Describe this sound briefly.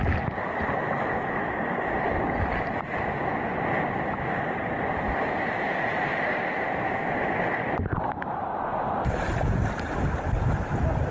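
Steady rush of river whitewater heard from a kayak, with some wind noise on the microphone.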